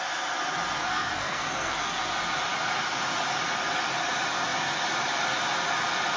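Dyson V11 Torque Drive cordless stick vacuum running steadily, a strong rush of air with a high whine over it. Near the end it is switched off and the motor spins down, the whine falling away as the sound fades.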